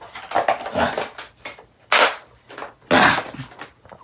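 Handling and movement noises close to the microphone: scattered rustles, a sharp click about two seconds in, and a louder clatter about a second later.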